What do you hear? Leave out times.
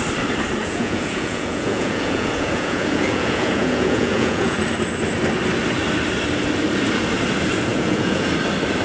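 Long freight train of container and tank-container flat wagons rolling past close by, its steel wheels clattering on the rails in a steady, loud wash of noise.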